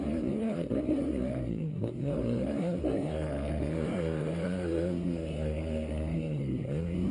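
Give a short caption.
Kawasaki motocross bike's engine revving hard and easing off again and again, its pitch climbing and falling repeatedly with the throttle, heard close up from a helmet-mounted camera.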